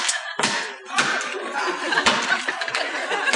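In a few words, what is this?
audience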